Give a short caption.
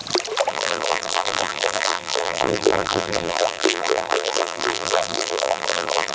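Water trickling and lapping in a rapid, even patter of small splashes, with faint voices now and then.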